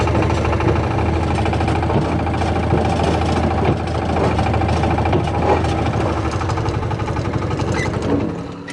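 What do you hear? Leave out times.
A manual chain hoist and a steel rail being handled.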